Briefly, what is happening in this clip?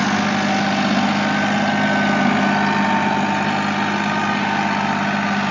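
John Deere 4210 compact tractor's three-cylinder diesel engine running steadily under load as it pulls a 7-foot cultivator through the soil.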